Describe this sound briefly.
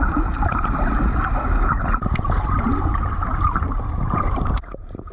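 Muffled underwater sound from a camera held below the sea surface: a steady rushing rumble of moving water.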